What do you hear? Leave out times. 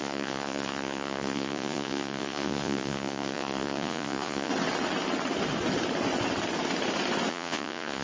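Navy Seahawk helicopter's rotors running steadily overhead.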